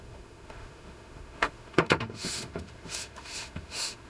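Fishing reel's drag buzzing in a run of short spurts, about two or three a second, as a hooked shark takes line. Two sharp knocks come just before, about a second and a half and two seconds in.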